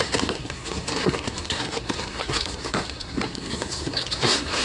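Cardboard box and wrench-set packaging being handled and opened: irregular clicks and taps, the sharpest about three seconds in.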